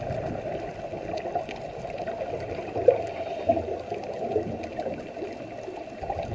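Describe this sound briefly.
Underwater ambience.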